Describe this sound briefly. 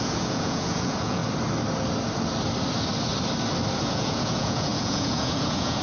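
Rolls-Royce RB211-535 turbofan of a Boeing 757 running on the ground during an engine run.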